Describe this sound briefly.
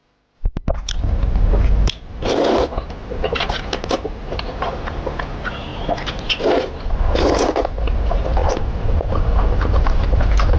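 Close-up slurping of thick sweet-potato starch noodles (suanla fen) in hot-and-sour soup: a series of wet slurps, several of them long, with small mouth smacks and clicks between them over a steady low hum.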